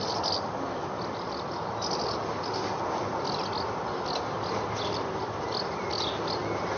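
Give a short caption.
Bumblebees buzzing faintly as they forage on lavender flowers.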